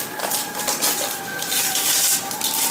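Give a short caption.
A dog chewing and pulling at the wrapping on a treat, the wrapper crinkling and crackling irregularly.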